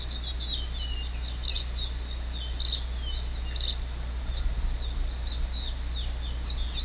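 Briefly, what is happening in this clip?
Small birds chirping and twittering in many quick high notes, over a steady low hum.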